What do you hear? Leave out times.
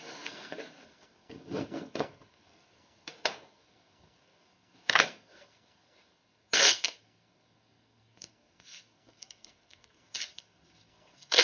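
Blue painter's tape pulled off the roll in rasping stretches and torn off in short, sharp rips as strips are laid over plywood, masking it for spray painting.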